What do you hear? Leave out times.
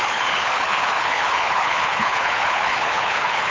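Applause.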